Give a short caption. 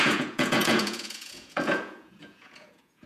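Metal clatter and clinking as a metal amplifier chassis and its front panel are handled and set down on a wooden desk, with loose small screws rattling. There are several bursts of knocks with short metallic ringing.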